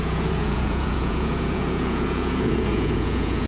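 Stump grinder's engine running loudly and steadily at speed; the sound starts suddenly just after the beginning and cuts off abruptly at the end.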